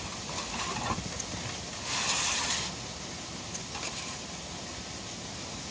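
A few footsteps in rubber boots on a wooden deck, then a plastic jug being picked up and handled at a table. There is a brief hiss a little over one and a half seconds in.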